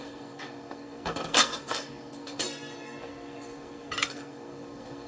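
Cocktail barware being handled on a counter: a few knocks about one and a half seconds in, then one ringing clink about two and a half seconds in, and a softer click a little later.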